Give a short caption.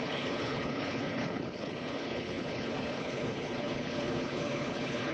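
Long freight train running with a steady rumble.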